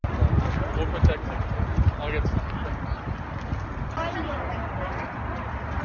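Wind buffeting a phone microphone in an open field, with people talking indistinctly in the background. A split-second dropout comes near the start.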